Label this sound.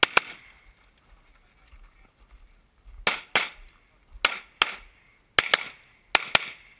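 pistol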